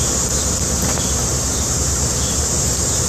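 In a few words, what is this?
insects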